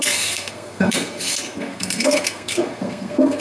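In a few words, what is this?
vegetable peeler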